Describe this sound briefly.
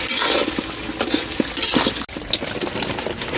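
A spoon stirring and scraping food in a pot, in about ten uneven strokes, over a steady frying sizzle.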